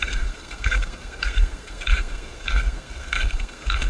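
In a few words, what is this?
footsteps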